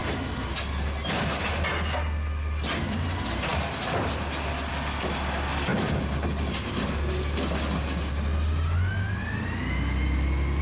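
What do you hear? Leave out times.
Natural-gas Freightliner M2 garbage truck with an Amrep automated side-loader at work: engine running, with repeated clanks and knocks from the arm and the carts being lifted and emptied.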